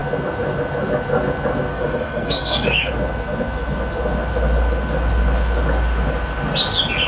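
A bird chirping twice, each a short call falling in two steps, about two and a half seconds in and again near the end, over a steady background hum.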